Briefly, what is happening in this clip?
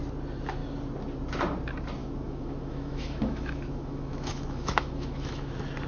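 A steady low hum with a few light knocks and clicks of things being handled.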